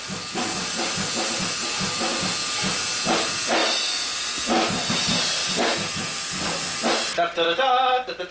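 Loud steady hiss with scattered clicks. About seven seconds in, the hiss thins out and voices take over.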